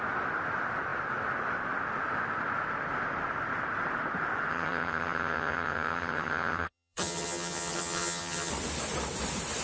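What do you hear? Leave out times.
Muddy floodwater rushing in a fast torrent through the streets, a loud steady rush of water mixed with wind buffeting the microphone.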